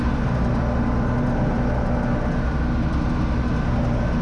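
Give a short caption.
Universal U650 tractor's diesel engine running steadily under load, heard from inside its cab as it pulls a Zmaj Zemun 223 corn picker through standing corn.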